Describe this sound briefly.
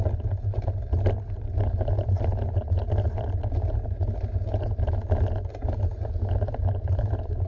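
Mountain bike riding a dirt trail: a steady, loud low rumble of wind on the microphone and tyres rolling, with scattered sharp clicks and rattles from the bike.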